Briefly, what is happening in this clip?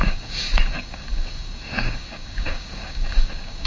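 Scuffing footsteps and knocks of a person moving over the rough rocky floor of a lava tube cave, with clothing and gear rustling.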